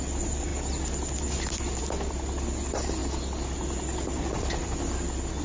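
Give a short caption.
Insects trilling in a steady high-pitched drone, with a few sharp clicks.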